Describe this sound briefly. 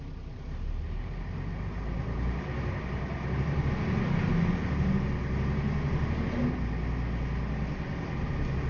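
Mercedes-Benz O 405 city bus with its six-cylinder diesel engine and ZF automatic gearbox idling.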